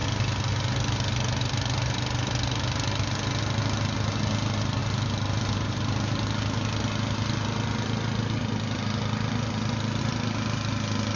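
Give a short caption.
Case 644 garden tractor and its snow blower running steadily at a constant pitch while the blower throws snow.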